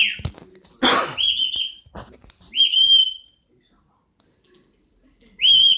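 Rainbow lorikeet calling: about five short whistles, each rising and then holding, with one harsh screech about a second in.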